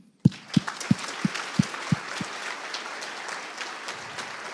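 Audience applauding, starting about half a second in, with one pair of hands clapping close to the microphone about three times a second for the first two seconds.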